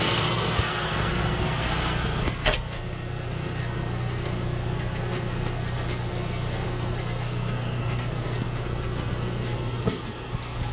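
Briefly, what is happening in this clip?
John Deere 6115D tractor's four-cylinder turbo diesel running. It is rougher and shifting in pitch while the tractor is under way.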